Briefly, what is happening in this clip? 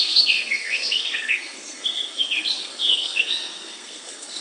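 Several birds singing: a changing mix of short chirps and fast, high trills that swell and fade in waves, over a faint steady hiss.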